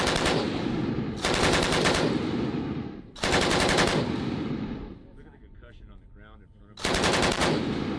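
Belt-fed machine gun firing four short bursts of automatic fire, each about half a second of rapid shots with a ringing tail. The bursts come near the start, at about a second and a half, at about three and a half seconds, and at about seven seconds, with a longer pause before the last.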